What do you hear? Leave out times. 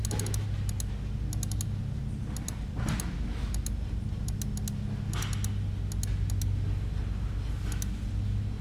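Scattered clicks of a computer mouse and keyboard.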